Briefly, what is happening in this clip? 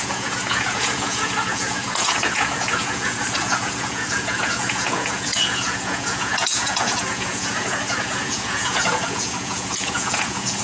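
Braising liquid bubbling in an aluminium stockpot over a steady background hum, with a metal spoon clinking against the pot now and then while the pig head is basted.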